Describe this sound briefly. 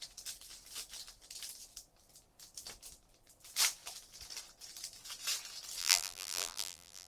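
Foil wrapper of a 2014-15 Panini Select basketball card pack crinkling as it is torn open by hand.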